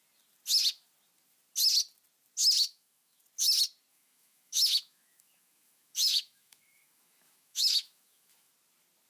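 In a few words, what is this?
sparrow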